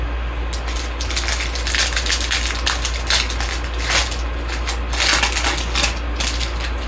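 Foil wrapper of a Panini Prizm basketball card pack crinkling and tearing as it is ripped open by hand, in bursts of crackling from about half a second in until near the end.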